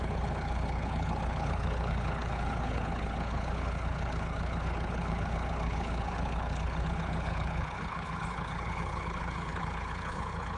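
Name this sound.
tractor engine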